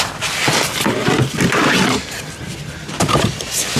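Handling noise of a heavy plastic-cased car battery being lifted and moved: a run of scrapes, rustles and knocks in the first two seconds, then a few lighter clicks.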